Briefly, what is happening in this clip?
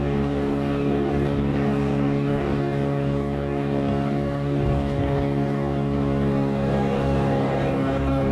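Fishing boat's motor running steadily at a constant speed while under way, with a haze of wind and water noise over it.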